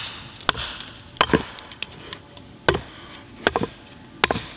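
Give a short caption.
Fiskars Norden N10 axe striking wood over and over to split a piece of wood.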